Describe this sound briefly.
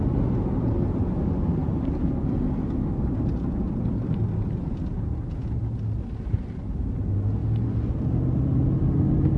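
Engine and road noise of a vehicle heard from inside its cab while driving slowly.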